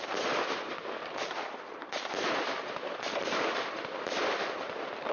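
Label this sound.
firework battery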